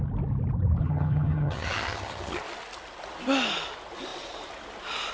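Muffled underwater rumble with only the low end audible for about two seconds, then the sound opens up as people break the surface: water splashing and sloshing, with a sharp gasp for breath about three and a half seconds in.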